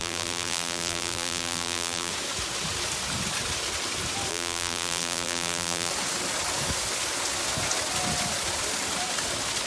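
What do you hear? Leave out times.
Water rushing through a canal lock's wooden gates, a steady, even hiss.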